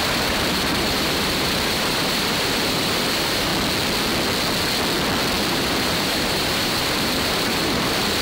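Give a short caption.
Loud, steady wind rush buffeting the microphone of a camera riding on a racing bicycle at about 47 km/h.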